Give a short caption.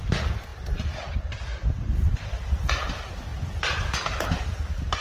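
Shotguns firing repeatedly at irregular intervals as driven pheasants fly over the line of guns, each shot a sharp bang. Heavy wind rumble on the microphone throughout.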